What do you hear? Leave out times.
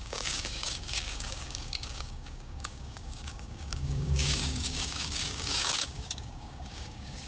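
Hand weeding among lily-of-the-valley plants: weeds torn up by hand and a homi hand hoe worked through dry soil, giving rustling, crackling and small scrapes.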